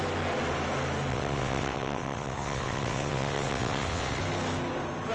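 Monster truck's supercharged V8 engine running loud, its low drone shifting a little in pitch as the throttle changes.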